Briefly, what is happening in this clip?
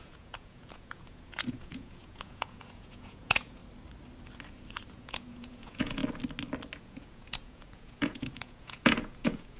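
Old dry soap snapping and crunching as it is broken apart by hand, with flakes dropping onto a pile of shavings.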